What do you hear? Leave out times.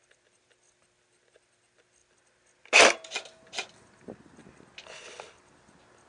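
Sharp cracks and clicks during an airsoft skirmish.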